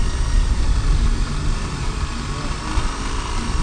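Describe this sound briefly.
A steady low rumble.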